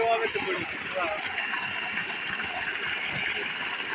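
Water gushing steadily from a 3-inch solar DC tube-well pump's discharge pipe and splashing into a basin on the ground.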